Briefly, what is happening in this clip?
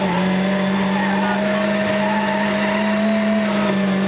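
Rally car engine under hard driving, heard from inside the cabin: the revs hold steady.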